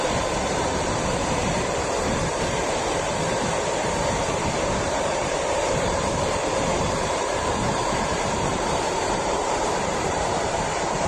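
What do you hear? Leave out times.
ED4M electric suburban train passing at speed.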